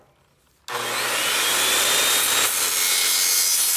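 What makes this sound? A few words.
circular saw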